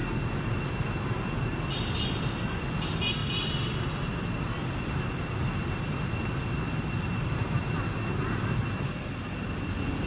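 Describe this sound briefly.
Steady outdoor background noise.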